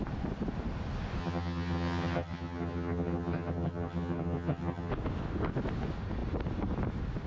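Heavy wind buffeting the microphone of a camera on a moving vehicle, a dense low rumble with constant short gusts, over the vehicle's road noise.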